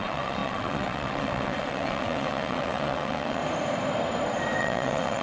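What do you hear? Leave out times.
ČD class 151 electric locomotive and its passenger coaches running into the platform, a steady rumble of wheels on rail growing louder as the train approaches.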